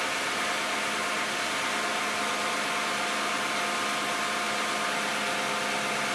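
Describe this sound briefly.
2010 Toyota Camry's 2GR-FE 3.5-litre V6 idling steadily after a cold start at 161,500 miles.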